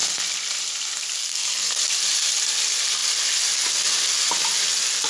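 Parboiled basmati rice sizzling as it is tipped into hot ghee in a kadhai: a steady frying hiss, with a couple of sharp knocks near the start.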